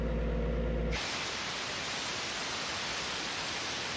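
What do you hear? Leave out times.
The diesel engine of an Airman screw air compressor running steadily.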